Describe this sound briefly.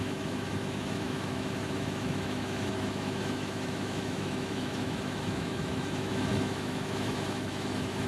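An engine idling steadily.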